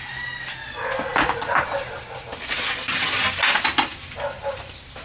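Hand work on a cement stove top: a few sharp knocks, then a short rasping scrape and a loud knock about three and a half seconds in. Faint animal sounds behind it.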